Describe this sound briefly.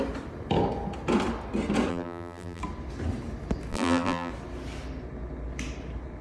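Handling noise as one LED light bar is taken off a wooden board and another is set in its place.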